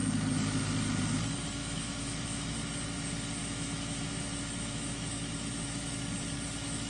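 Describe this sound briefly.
A steady low engine drone made of several even hum tones.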